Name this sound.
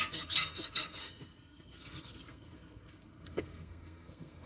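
metal clinks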